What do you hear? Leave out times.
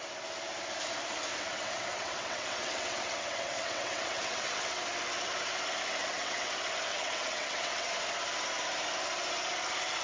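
Wooden cargo boat's engine running hard and steady as it pushes against a strong current through a sluice gate, with water churning and rushing along the hull.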